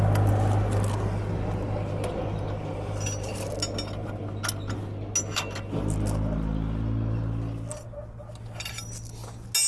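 Steel wrench tightening the nuts on a hoe's blade-attachment bracket: scattered sharp metallic clicks and clinks, then one loud metal clank about nine and a half seconds in. A steady low hum runs underneath and fades out about seven and a half seconds in.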